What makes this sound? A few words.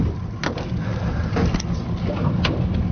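crab pot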